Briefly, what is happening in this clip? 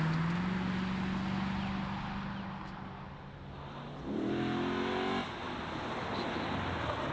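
Lexus IS F's 5.0-litre V8 driven hard past the roadside several times, its engine note climbing in pitch and dropping back again and again as it accelerates out of corners and changes gear, with tyre and road noise under it.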